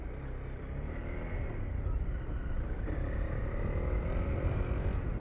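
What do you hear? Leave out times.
Honda CRF250L single-cylinder engine running while riding, with wind rumble on the microphone.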